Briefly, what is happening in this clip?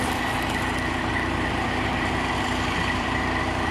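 Fire truck engine running steadily, with a steady high whine over its drone.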